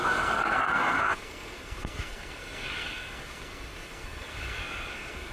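Breaking surf and wind on the beach, growing louder and then cut off abruptly just under one and a half seconds in. After it comes a much quieter open-air background with one sharp click, then a faint noise that swells twice.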